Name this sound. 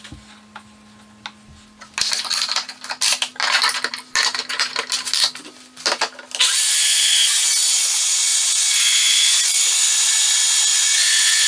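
power tool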